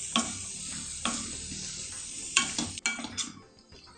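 Diced bottle gourd sizzling in hot oil in a stainless steel kadai while it is stirred with a wooden spatula, the spatula scraping and knocking against the pan about once a second. The sizzle cuts off suddenly about three seconds in, leaving quieter stirring.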